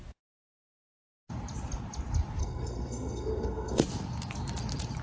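A capped film canister bursting with one sharp pop as gas from a fizzing Alka-Seltzer tablet in paint and water blows it open, about four seconds in.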